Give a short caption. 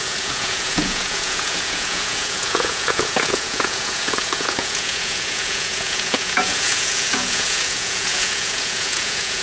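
Fried rice sizzling on a hot griddle, stirred and scraped with a spatula in short taps and scrapes.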